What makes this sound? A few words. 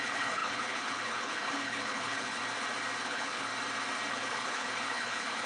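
background hum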